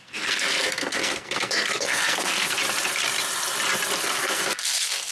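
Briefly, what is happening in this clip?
Hand scraping and rubbing strokes: a long run of dense, continuous scrubbing.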